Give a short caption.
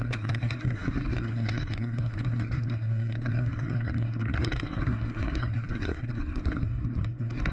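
Mountain bike riding fast down a rough dirt desert trail: a steady loud rush and low rumble of wind and riding noise on the microphone, with frequent small knocks and rattles as the bike goes over stones and ruts.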